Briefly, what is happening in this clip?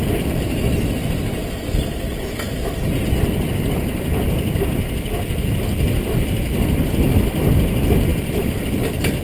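Wind noise on a bicycle-mounted action camera's microphone while the bicycle rolls along on asphalt, with a few faint clicks.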